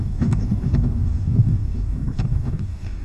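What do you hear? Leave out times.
Low rumbling on the microphone with many small clicks and knocks as a hand works at plastic trim and wiring under a car's dashboard.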